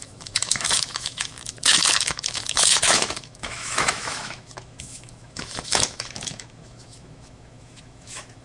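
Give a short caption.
Cardboard card box lid being opened.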